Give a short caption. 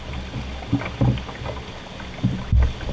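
Rushing river rapids under a poled canoe, with irregular knocks and clunks as the canoe pole strikes the rocky bottom and bumps the hull while the boat is eased slowly downstream.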